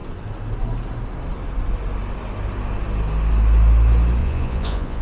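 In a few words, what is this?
wind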